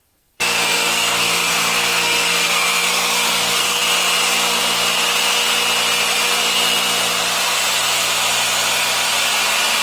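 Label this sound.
polisher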